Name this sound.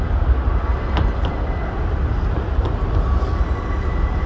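traffic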